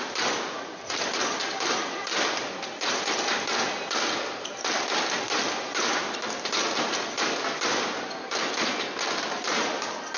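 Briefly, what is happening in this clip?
Badminton rally.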